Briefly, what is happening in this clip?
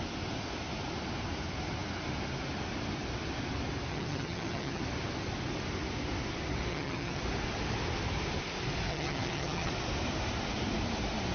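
Waterfall plunging into a rocky pool: a steady rush of falling water.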